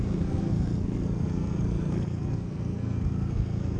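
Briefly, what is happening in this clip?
Quarter midget race car's Honda engine running under throttle, heard from on board the car.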